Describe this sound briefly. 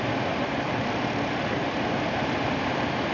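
Fire engine's diesel engine running steadily at close range, a constant unbroken drone.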